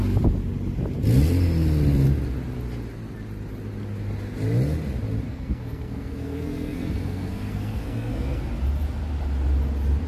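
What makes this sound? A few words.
road traffic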